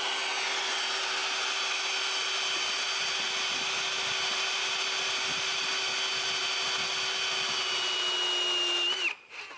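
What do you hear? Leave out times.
Power tools cutting and drilling metal: an angle grinder cutting steel tube.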